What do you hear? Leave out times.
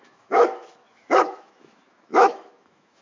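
Dog barking in quick runs of short, sharp barks.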